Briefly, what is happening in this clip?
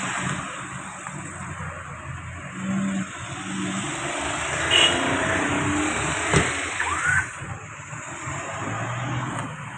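Voices talking over the sound of road traffic, heard from inside a moving car.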